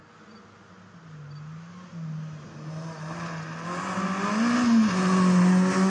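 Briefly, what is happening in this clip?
Peugeot 206 rally car approaching at speed and passing close by.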